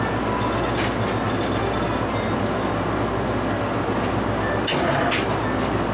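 Steady background hum and hiss around a convenience-store multifunction copier as it downloads a document, with a few faint clicks and one brief loud clunk about four and a half seconds in.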